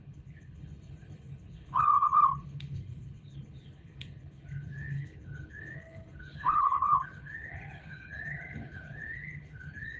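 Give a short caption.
Zebra dove (perkutut) cooing.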